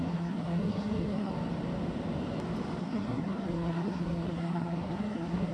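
Tobu 70000 series electric train standing at the platform: a steady hum with a constant low tone.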